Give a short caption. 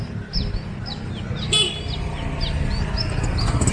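Street traffic passing.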